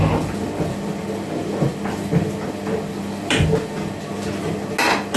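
Metal parts of an electric meat grinder being handled and fitted together: scattered light knocks and scrapes, then three sharp metallic clacks near the end as the metal feed tray goes onto the grinder.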